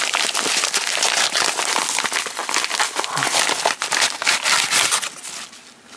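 Padded paper mailer and its packing crinkling and rustling as it is handled and emptied, with dense crackles that die down about four and a half seconds in.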